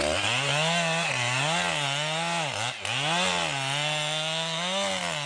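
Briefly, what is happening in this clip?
Large two-stroke chainsaw running at full throttle in a cut through the base of a big tree trunk.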